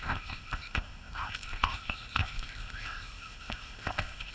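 A fish being reeled in on a baitcasting reel and landed at the bank: the reel cranking and the fish splashing at the surface, heard as a string of irregular sharp clicks and splashes.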